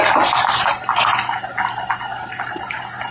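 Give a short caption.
Pot of soup simmering.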